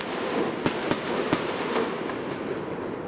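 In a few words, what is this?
firework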